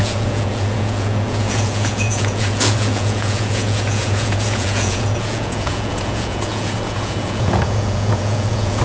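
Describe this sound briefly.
Steady low hum of kitchen machinery, with scattered light knocks and clicks of food preparation.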